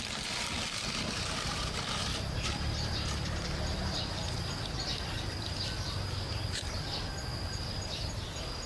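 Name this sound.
dry leaves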